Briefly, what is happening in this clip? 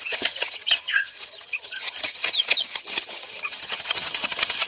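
Chickens dust-bathing in loose feed: rustling, scratching and feather flapping as they work and toss the feed, with a few louder flutters and many short high peeps.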